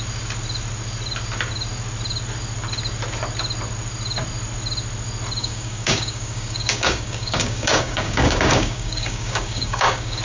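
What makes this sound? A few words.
plastic parts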